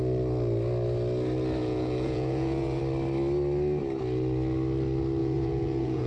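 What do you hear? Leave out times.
Pro Tork TR100F pit bike engine running hard under throttle while riding, a steady high engine note whose pitch drops and climbs back up a few times.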